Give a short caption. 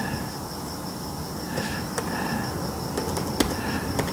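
Typing on a laptop keyboard.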